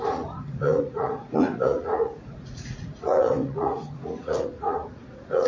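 Shelter dogs barking in the kennels, about a dozen short barks in quick runs, sometimes two a second, over a steady low hum.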